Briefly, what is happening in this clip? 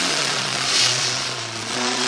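BMW 318iS rally car's four-cylinder engine driven hard, heard from inside the cabin.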